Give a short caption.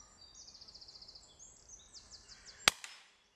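A small bird singing two bursts of rapid high trills.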